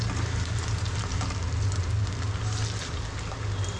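Oil sizzling and crackling in a frying pan as whole spice-coated rohu fish fry, with a steady low hum underneath.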